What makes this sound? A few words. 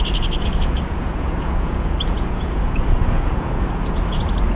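songbird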